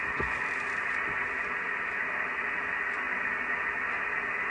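Steady hiss of band noise from an Icom IC-7610 transceiver's speaker, receiving single-sideband on the 17-metre amateur band. The hiss is cut off sharply above the voice range.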